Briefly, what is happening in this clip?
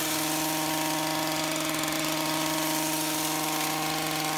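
Stihl two-stroke pole hedge trimmer engine running steadily at an unchanging speed, with a high buzzing hum and a hiss.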